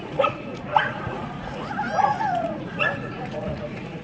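A dog barking: three short, sharp barks, about half a second, one second and three seconds in, with a longer, drawn-out falling cry a little after two seconds.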